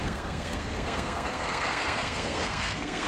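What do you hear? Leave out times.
Jet engine noise from an Airbus A319's CFM56 turbofans as the airliner rolls out on the runway just after touchdown.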